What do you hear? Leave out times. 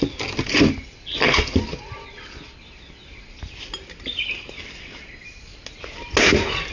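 Sharp, irregular blows of an axe striking wooden logs and planks.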